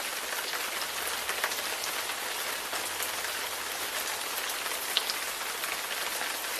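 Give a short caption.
Heavy rain falling steadily, with now and then a single louder drop landing close by as a sharp tick.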